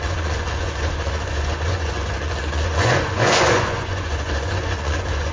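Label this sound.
car engine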